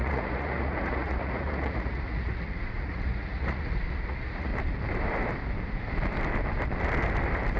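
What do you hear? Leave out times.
Wind rushing over the microphone of a moving Royal Enfield motorcycle, over the steady running of its single-cylinder engine.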